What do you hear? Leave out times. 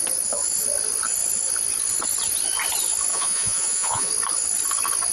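Insects calling steadily in the background.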